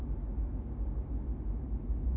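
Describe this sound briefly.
Steady low rumble of a car being driven: tyre, road and engine noise from the moving car.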